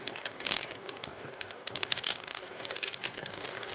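Plastic packets crinkling as they are handled, a run of irregular small crackles and clicks.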